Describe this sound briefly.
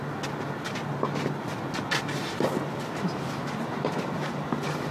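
Tennis rally on a clay court.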